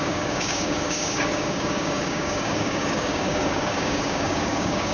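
Factory production-line machinery running steadily: a continuous mechanical hum and hiss with a low steady tone.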